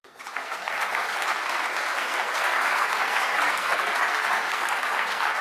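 Audience applauding: dense clapping that starts suddenly, holds steady and begins to die down near the end.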